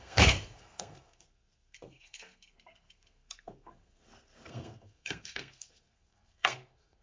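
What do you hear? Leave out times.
Wooden floor loom worked by hand during weaving.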